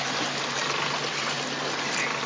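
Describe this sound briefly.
A small fishing boat's engine running steadily under way, with water rushing along the hull and wind on the microphone.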